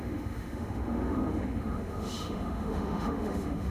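Wind rumbling on the microphone, with a short swish about halfway through as a long surf-casting rod is whipped through an overhead cast.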